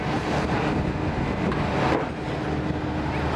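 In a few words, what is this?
wind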